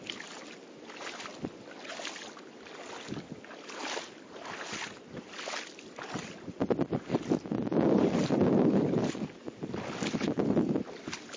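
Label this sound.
footsteps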